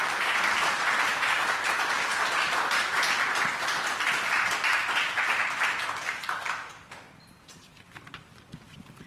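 Audience applauding: a dense patter of many hands clapping that dies away about seven seconds in.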